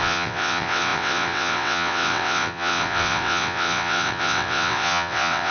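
Mini pedal sewing machine running steadily, its needle stitching through eight layers of denim without stalling. The noise starts at once, dips briefly about two and a half seconds in, and cuts off near the end.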